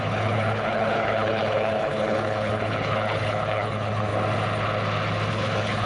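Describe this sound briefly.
Eurocopter AS532UL Cougar (Super Puma) twin-turbine helicopter in low flight.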